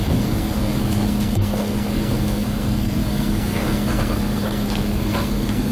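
Steady low hum of room background noise, with a few faint keyboard and mouse clicks.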